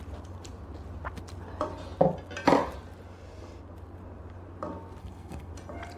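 Mukbang eating sounds: chopsticks and a spoon clicking against the pot and plates while instant noodles are lifted and eaten, with two louder slurps about two seconds in.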